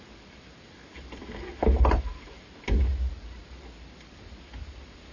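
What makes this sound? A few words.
handling noise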